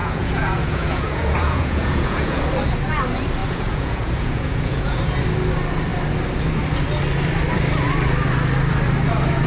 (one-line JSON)
{"title": "Yongyi St., Xiaogang Dist. - Walking in traditional markets", "date": "2014-05-14 08:20:00", "description": "Walking in traditional markets, Traffic Sound", "latitude": "22.57", "longitude": "120.35", "altitude": "15", "timezone": "Asia/Taipei"}